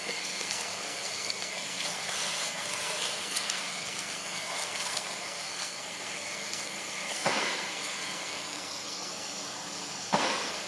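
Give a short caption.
Steady forest ambience.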